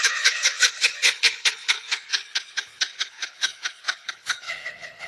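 High-pitched laughter in a rapid, even run of 'ha-ha' pulses, about five or six a second, loud at first and weakening until it stops about a second before the end.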